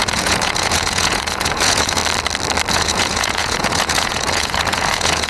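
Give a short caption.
Wind and road noise on a road bike's handlebar-mounted camera while riding: a steady rush with constant rattling from the asphalt.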